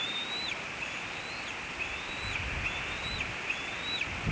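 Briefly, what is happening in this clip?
Bald eagle nestling begging.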